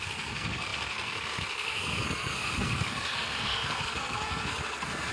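Diesel engine of a semi truck idling close by, a steady low rumble under a constant hiss, with voices mixed in.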